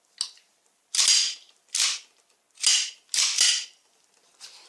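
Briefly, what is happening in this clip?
Handling of an airsoft Colt M1911 A1 pistol and its parts: a series of about eight sharp clacks and snaps.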